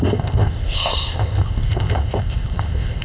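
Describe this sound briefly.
Nubian goat eating watermelon from a glass bowl: wet chewing and slurping with small clicks of its muzzle against the bowl.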